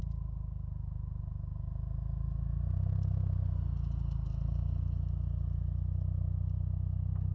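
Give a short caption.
Exhaust of a 2016 Subaru WRX's turbocharged flat-four, picked up close to the tailpipe while driving.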